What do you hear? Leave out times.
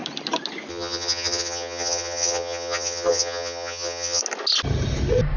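Small metal utensil scoring carrot halwa in a steel tray, its tip tapping and scraping against the metal in a run of light irregular clicks.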